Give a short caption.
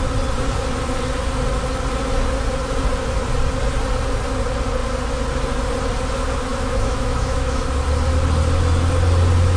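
Steady buzzing hum of a honey bee swarm clustered on a tree branch.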